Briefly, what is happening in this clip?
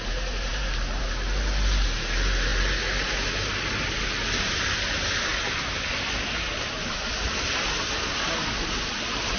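Street traffic: vehicles passing.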